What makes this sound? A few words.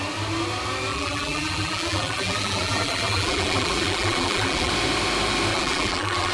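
power tool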